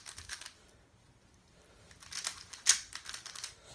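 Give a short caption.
A 3x3 speedcube being turned fast by hand: bursts of rapid plastic clicking and clacking as the layers snap round.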